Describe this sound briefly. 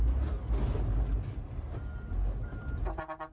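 Heavy diesel earthmoving machinery and dump trucks running with a deep, steady engine rumble.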